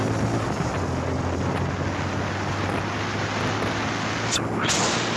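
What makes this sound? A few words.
motorbike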